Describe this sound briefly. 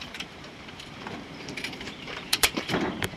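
Metal clicks and clunks of an MSA fridge drop slide being unlatched and pulled out on its runners, with a sliding rasp between the knocks.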